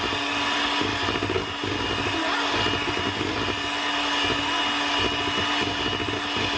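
Electric hand mixer running at a steady speed with a constant whine, its beaters mixing pancake batter in a bowl.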